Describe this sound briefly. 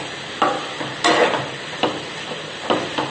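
Perforated metal spatula stirring and scraping diced potatoes and tomato in a nonstick frying pan, over a steady sizzle of frying.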